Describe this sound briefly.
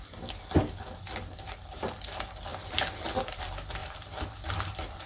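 Metal wire whisk stirring flour into a thick chocolate batter in a glass bowl: a constant run of scraping and ticking.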